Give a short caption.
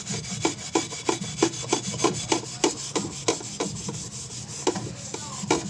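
A scrubber rubbing back and forth over the inside of a metal frying pan coated in cleaning foam: a steady scratchy rubbing with runs of quick, sharp strokes. The grime is scrubbing off after the pan soaked in the cleaner.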